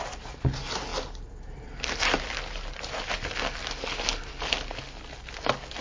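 Thin plastic wrapping crinkling and rustling as it is handled and picked open, with scattered crackles and a light knock about half a second in.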